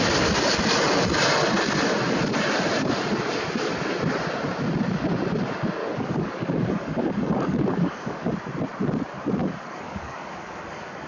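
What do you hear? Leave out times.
Boeing 777-200ER's twin GE90 turbofan engines on final approach.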